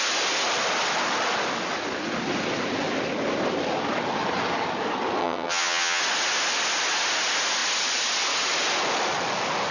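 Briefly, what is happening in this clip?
F/A-18F Super Hornet jet engines running on a carrier flight deck: a loud, continuous rushing noise that changes abruptly at several cuts.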